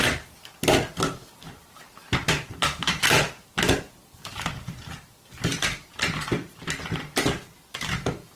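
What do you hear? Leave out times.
Parts of a dog bowl stand being handled and fitted together by hand: an irregular run of hard clicks, knocks and clinks from the black square-tube legs and the bag of metal bolts and plastic star knobs.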